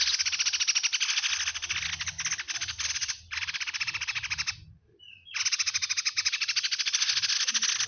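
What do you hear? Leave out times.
Fledgling songbirds begging for food.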